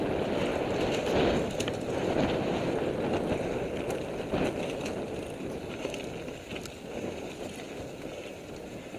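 Mountain bike riding fast down a rough dirt-and-stone forest singletrack, heard from a helmet camera: steady tyre and rushing-air noise with frequent sharp clicks and rattles from the bike. It eases off a little shortly before the end, then picks up again.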